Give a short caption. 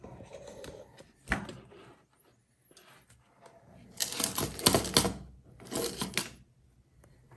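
Hard objects handled on a wooden tabletop.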